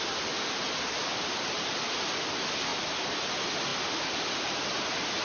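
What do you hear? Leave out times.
Floodwater pouring over a dam spillway: a loud, steady rush of water with no let-up.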